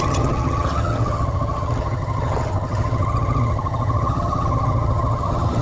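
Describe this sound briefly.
Honda Transalp 650's V-twin engine running steadily at low revs as the motorcycle pulls away slowly.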